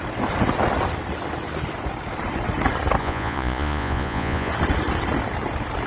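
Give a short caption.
Big motorcycle running along a rough dirt track, its engine rumble mixed with heavy wind buffeting on the microphone.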